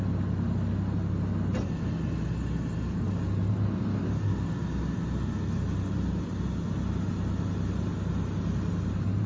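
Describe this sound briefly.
Mack MR rear-loader garbage truck's diesel engine running steadily while the McNeilus body's hydraulic container lift holds a commercial dumpster tipped over the hopper. A few sharp knocks and bangs from the container and its contents break through the engine hum.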